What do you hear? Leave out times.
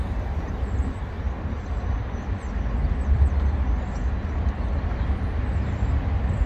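Steady outdoor street background: a low rumble of wind and traffic, with faint high chirps scattered through it.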